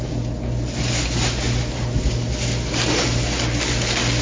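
Plastic product bottles and packaging being handled and set down, with soft rustles and light knocks and one sharper click near the end. A steady low hum runs underneath.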